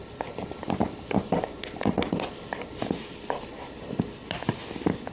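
A hand petting and rubbing a dog's fur close to the microphone: irregular soft taps and clicks, with a short rustle about three seconds in.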